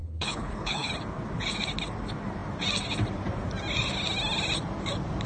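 A cat making a string of short, high-pitched calls with its mouth open, about eight of them at uneven intervals, one drawn out longer near the middle, over a steady outdoor hiss.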